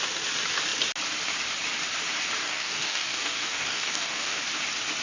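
Steady hiss of a thin tamarind sauce simmering and bubbling in a large wok. The sound drops out for a moment about a second in.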